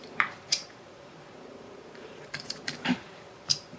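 A few sharp little clicks and taps from a small screwdriver and the fan motor's parts being handled over paper. Three come in the first second, a cluster at about two and a half to three seconds, and one more near the end.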